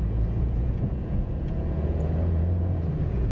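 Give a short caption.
Car driving along city streets, heard from inside the cabin: steady engine and road noise.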